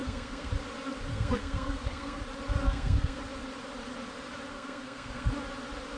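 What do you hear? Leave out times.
Honeybees from an opened hive buzzing in a steady low hum.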